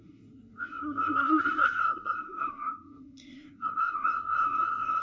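A child whistling through pursed lips: two long, wavering notes at about the same pitch, the first dipping down at its end and the second starting about three and a half seconds in. It is an unpractised, breathy whistle.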